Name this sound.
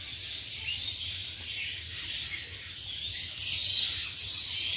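insects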